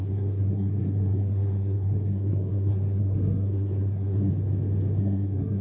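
Turboprop airliner's engine and propeller heard from inside the cabin: a loud, steady low drone with a strong, even hum.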